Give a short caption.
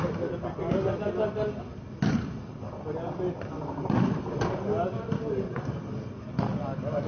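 A volleyball being struck hard by hand again and again in an underhand volleyball rally.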